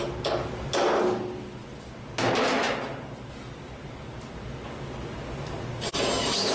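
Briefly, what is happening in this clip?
Hammer striking a center punch on a sheet-steel truck roof skin to mark the spot welds: a few light taps.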